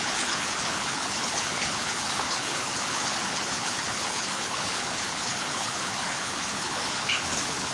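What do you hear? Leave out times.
A steady hiss like falling rain.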